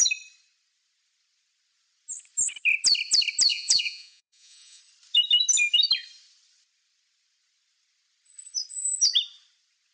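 Songbird singing in four short phrases of high, clear whistled notes and quick repeated chirps, with pauses between them.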